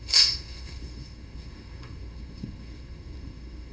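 A single sharp metallic click from a Spyderco Shaman folding knife being handled, then near silence.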